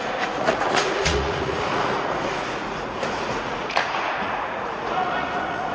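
Ice hockey game sound in a rink: steady background noise with several sharp clacks of sticks and puck, mostly in the first second and again about four seconds in, and players' voices calling out.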